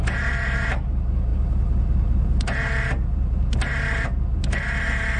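A vehicle engine running steadily, with a motor whine that switches on and cuts off sharply four times, each burst lasting under a second.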